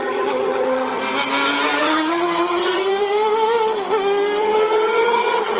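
Ferrari F40's twin-turbo V8 accelerating hard along a race-circuit straight. Its engine note climbs steadily and wobbles briefly about four seconds in.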